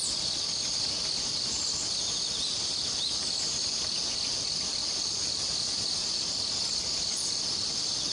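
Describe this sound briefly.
Steady outdoor chorus of insects such as crickets, a dense high-pitched trilling made of fast pulses. Scattered short high chirps sound over it now and then.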